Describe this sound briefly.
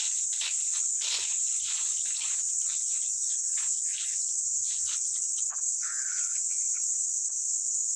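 Steady high-pitched drone of insects in the orchard trees.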